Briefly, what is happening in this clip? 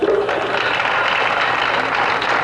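Crowd applauding at the close of a speech.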